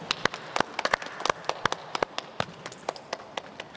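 A small crowd applauding by hand, with separate claps heard, thinning out toward the end.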